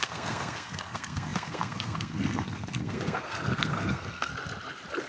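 Water sloshing and splashing as a fishing net is hauled through shallow water by people wading, with fish thrashing at the surface inside the net. Many short, irregular splashes over a steady wash of moving water.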